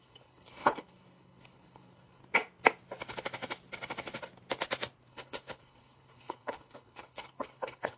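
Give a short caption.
Chef's knife dicing a red onion on a wooden cutting board.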